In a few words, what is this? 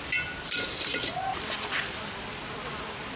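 pouring water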